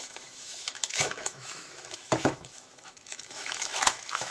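Plastic wrapping crinkling and tearing as it is pulled off a cardboard box, in irregular crackly bursts.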